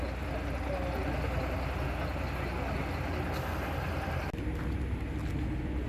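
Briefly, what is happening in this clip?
Diesel engine of a double-decker bus running and pulling away at low speed, a steady low rumble.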